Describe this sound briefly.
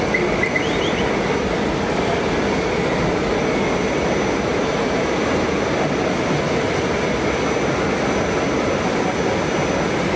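Steady noisy din of RC model trucks running on an indoor fair course.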